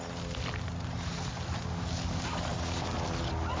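Footsteps through long grass while a pop-up mesh enclosure is carried, with one sharp knock just after the start and a steady low rumble.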